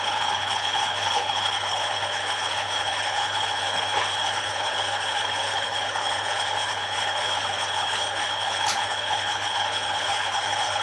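Harrison 140 metalworking lathe running with a steady hum. Two light metallic clicks come about three and a half and eight and a half seconds in.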